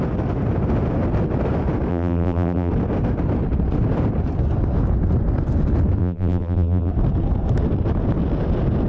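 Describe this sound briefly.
Strong wind gusting across the microphone in a loud, steady rush, mixed with the roar of a large, violent tornado close by.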